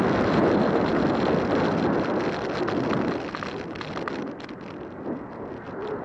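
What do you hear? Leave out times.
Wind rushing over the microphone during an e-bike ride.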